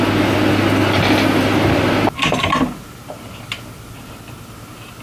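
Steady air-conditioner hum, a few sharp knocks of parts being handled about two seconds in, then the hum stops suddenly about three seconds in, leaving faint room tone with a few light ticks.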